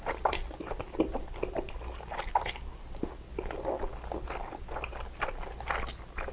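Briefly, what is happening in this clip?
Close-miked eating of spicy bibim noodles with wide Chinese glass noodles: strands slurped into the mouth and chewed.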